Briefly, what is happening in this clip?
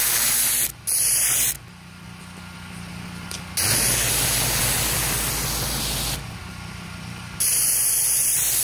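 Pressure-washer wand blasting a high-pressure water jet onto a concrete sidewalk: a loud, steady hiss of spray over a steady low hum. The spray drops out briefly several times.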